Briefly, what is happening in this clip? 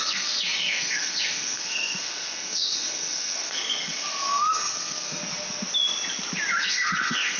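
Birds chirping and whistling, many short sweeping calls one after another, over a steady high hiss.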